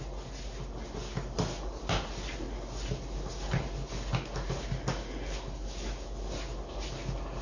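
Yeast dough being kneaded by hand on a floured worktop: soft, irregular thuds and pats, with one sharper knock about two seconds in, over a steady low hum.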